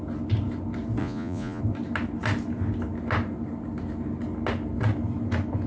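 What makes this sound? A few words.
screwdriver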